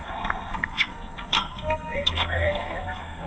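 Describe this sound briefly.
On-pitch sound of a football match on artificial turf: players shouting short calls to each other, with scattered sharp knocks of the ball being kicked and of running feet.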